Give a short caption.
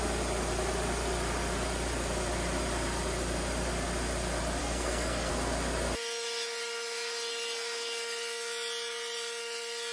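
Pressure washer running steadily while its wand jet sprays the wooden deck boards, a continuous hiss over a low machine hum.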